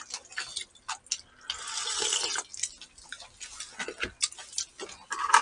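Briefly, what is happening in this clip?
Eating sounds from close to the microphone: scattered mouth clicks and smacks while chewing.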